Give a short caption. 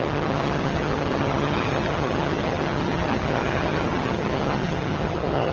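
River water rushing in a steady, even stream.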